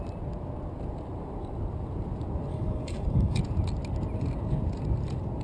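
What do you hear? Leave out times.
Climbing gear clinking.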